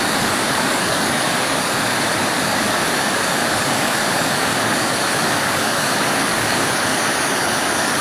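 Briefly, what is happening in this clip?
Waterfall.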